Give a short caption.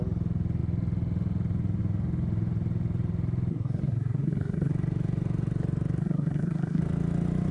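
2007 Kymco 250cc scooter's single-cylinder four-stroke engine running under way.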